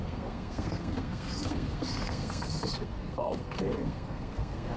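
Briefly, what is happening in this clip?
Airliner cabin during boarding: the steady low rumble of the cabin air system, with scattered clicks and knocks from luggage and overhead bins and faint voices of passengers.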